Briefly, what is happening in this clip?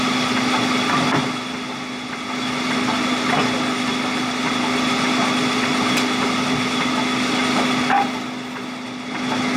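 Large sawmill band saw cutting lengthwise through a thick mahogany slab: a loud, steady hum with a constant tone under the rasp of the blade in the wood.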